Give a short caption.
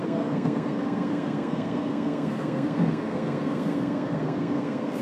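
R160 subway car running between stations, heard from inside the car: steady wheel and motor noise with a low steady hum.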